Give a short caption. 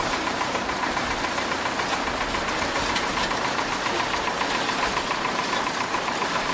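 A motor running steadily with an even, unbroken hum and no distinct knocks or changes in speed.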